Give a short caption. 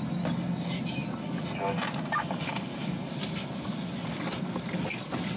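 Chevy 2500 HD tow truck driving, its engine a steady low drone.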